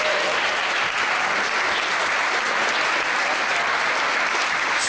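A large audience applauding, with a faint shout near the start.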